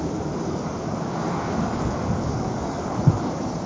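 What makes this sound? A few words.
outdoor ambience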